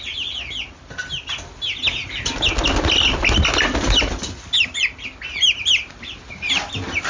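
Young Plymouth Rock and Orpington chickens calling in short, high, rapid peeps. A burst of wing flapping and rustling with a thump comes about two and a half to three and a half seconds in.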